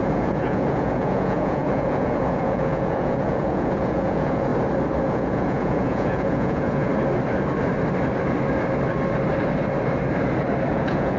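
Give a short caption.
Class 387 electric multiple unit running at speed, heard from inside the carriage: a steady rumble of wheels on rail.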